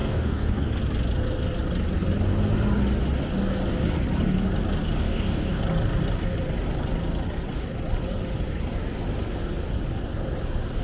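Road traffic passing: vehicle engines and tyres making a steady low rumble that is heavier in the first half and eases off about six and a half seconds in.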